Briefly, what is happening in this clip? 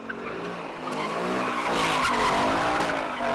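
A car engine revving hard, its pitch rising and falling again and again, while the tires squeal in a sustained skid. This is the sound of a burnout or donut.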